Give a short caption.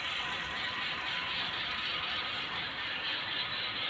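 Cord braiding and winding machines running together: a loud, steady, dense mechanical clatter of many spinning bobbins, gears and chain drives.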